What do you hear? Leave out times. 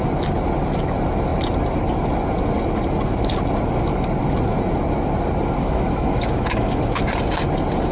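Steady rushing of a car's air conditioning running inside the cabin.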